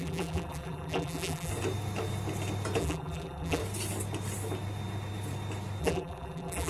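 Metal spoon scraping and tapping against a stainless steel pan as milk powder is stirred into dry, crumbly mashed paneer, in an even rhythm of about two or three strokes a second. A steady low hum runs underneath.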